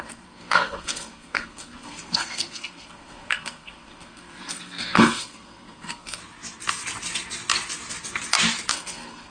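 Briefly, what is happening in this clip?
Hand reassembly of an angle grinder: scattered sharp clicks and taps of its plastic housing and metal parts, with stretches of rapid rasping as a screwdriver turns screws into the housing.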